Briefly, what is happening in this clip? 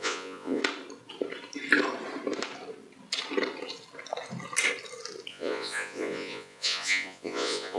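Close-up eating sounds of fufu with peanut-palmnut soup eaten by hand: wet squelching as fingers work the dough in the soup, with chewing, sucking and lip smacks.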